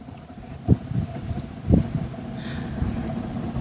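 Two dull thumps about a second apart over a faint, steady outdoor background.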